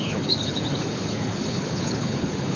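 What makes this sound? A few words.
ambient noise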